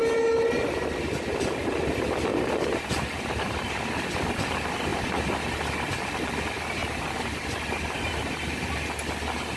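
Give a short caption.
Shatabdi Express train moving off from a station, its steady running rumble heard from on board the coach.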